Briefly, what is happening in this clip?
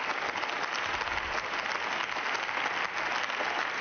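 Steady applause from many people clapping at once in a parliamentary chamber.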